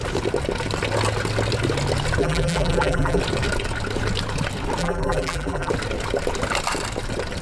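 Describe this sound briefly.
Water running and splashing, with scattered clinks of stones and metal.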